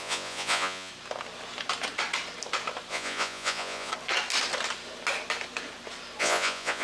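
Irregular clicks and taps of hard plastic as a screwdriver pries and rocks at the seams of a toy robot's plastic body shell while it is handled, the loudest click about four and a half seconds in.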